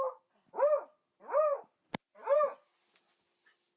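Beagle barking at a mounted wild boar head on the wall: the end of a long drawn-out bay, then three short barks about a second apart. A single sharp click comes between the second and third bark.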